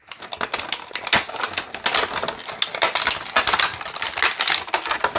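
Stiff clear plastic packaging crackling and clicking as an action figure is handled and worked out of it: a fast, irregular run of sharp clicks and crinkles that stops shortly before the end.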